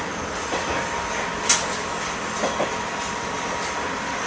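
KiHa 100 diesel railcar running, heard from the cab: steady running noise with sharp wheel clicks over rail joints, the loudest a little before halfway and close pairs later on.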